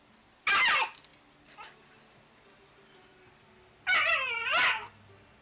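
Alaskan Malamute puppy barking in play: one sharp bark about half a second in, a longer drawn-out double bark about three and a half seconds in, and another bark near the end.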